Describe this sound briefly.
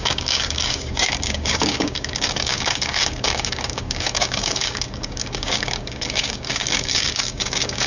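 Plastic packaging being crinkled and pulled open by hand as a bracelet is unwrapped.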